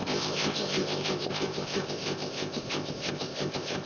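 Foden showman's steam traction engine, built 1910, running along the road with a steady, fast, even rhythmic beat.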